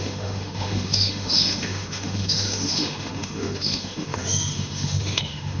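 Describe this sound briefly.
Small birds chirping.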